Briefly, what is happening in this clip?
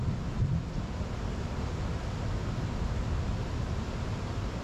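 Heavy rain pouring down in a thunderstorm, with thunder rumbling low underneath.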